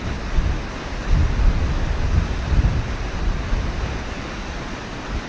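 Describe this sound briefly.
Steady rush of flowing river water from the live cam's outdoor microphone.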